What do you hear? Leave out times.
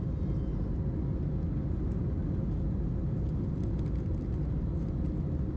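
Steady low rumble of an Airbus A321's engines and rushing air, heard inside the passenger cabin during the climb after takeoff.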